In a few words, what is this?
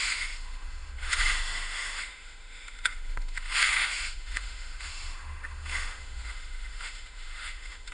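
skiing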